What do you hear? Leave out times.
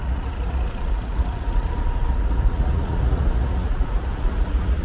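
Road traffic on a busy multi-lane city street: cars running and passing close by, a steady low rumble with engine tones.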